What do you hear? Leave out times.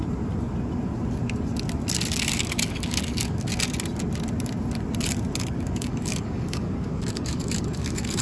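Steady rushing cabin noise of an Airbus A350-900 in cruise, from the engines and airflow, heavy in the low end.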